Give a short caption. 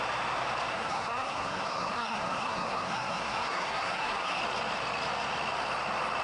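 Engine of a tracked over-snow tractor running steadily.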